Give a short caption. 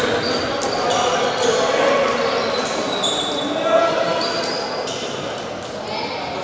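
Many voices talking and calling in a reverberant sports hall.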